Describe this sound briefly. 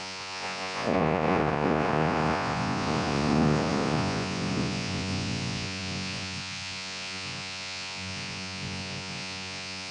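Heavy rain hissing steadily.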